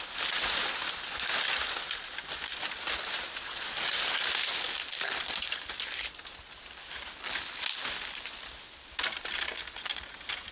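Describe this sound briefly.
Dry sticks, branches and dead leaves crunching and snapping as branches are broken and pulled out of the undergrowth. Irregular rustling crunches with sharp snaps now and then.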